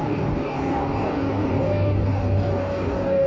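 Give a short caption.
Berlin U-Bahn H-series train running through a tunnel and into a station: a steady rumble of wheels on track, with the traction motors' whine falling slowly in pitch as the train slows.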